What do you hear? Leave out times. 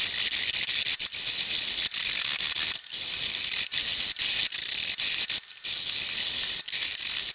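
Cylindrical diamond hone scraping back and forth along the serrations of a steel bread knife held in a guided sharpening jig.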